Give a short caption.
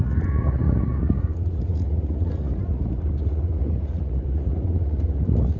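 Cattle lowing as working dogs move the mob, over a steady low rumble.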